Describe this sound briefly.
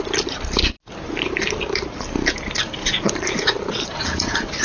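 Several kittens eating raw meat from a shared tray: a dense, irregular run of wet chewing and smacking clicks, with short soft low sounds from the kittens mixed in between bites.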